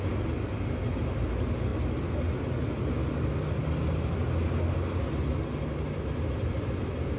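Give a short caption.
Steady rumble of busy city street traffic, engines of buses and a truck running at a crossing, with a low hum throughout.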